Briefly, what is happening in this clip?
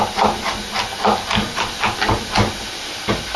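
Chef's knife chopping carrots on a plastic cutting board.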